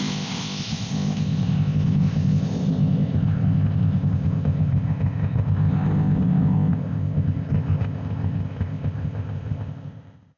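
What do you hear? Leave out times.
Light super stock pulling tractor's turbocharged diesel engine running loud under load.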